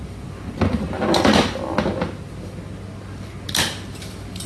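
Light clicks and knocks from a Magura hydraulic rim-brake unit being handled. There is a cluster of them about a second in and a sharper single click near the end.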